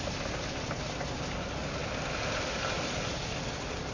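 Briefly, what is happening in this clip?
Heavy truck: a steady low engine rumble.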